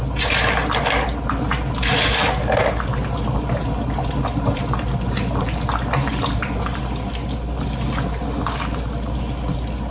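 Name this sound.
stirring pot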